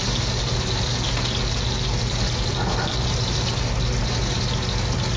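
Hot steak grease sizzling steadily in a skillet on the stove after the steaks have come out, with a faint low hum underneath.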